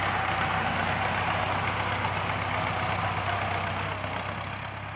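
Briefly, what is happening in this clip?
Ford 6640 tractor's diesel engine working as its front blade pushes soil, with a loud, fierce exhaust note from its upright stack.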